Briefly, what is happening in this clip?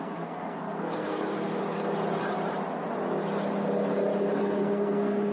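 Car cabin at highway speed.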